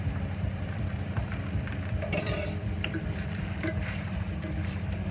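Spaghetti being stirred and tossed in a sizzling tomato sauce with a slotted spoon and a wooden spoon, the utensils clicking and scraping in an enamelled cast-iron pot, with a brief louder hiss about two and a half seconds in. A steady low hum runs underneath.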